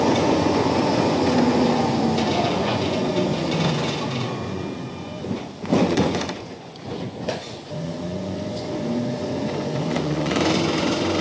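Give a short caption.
Budapest tram's traction motors whining, with wheel and track rumble.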